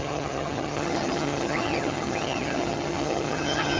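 Steady outdoor wind noise with faint distant voices.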